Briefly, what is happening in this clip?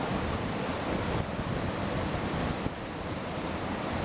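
Mountain waterfall cascading over rock ledges: a steady, loud rush and splash of falling water.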